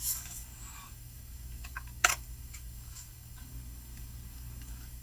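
Surgical knife blade prying at the seam of a plastic hard-drive enclosure. There is a faint scrape near the start, then a few small ticks and two sharp clicks, one a little past the middle and one near the end.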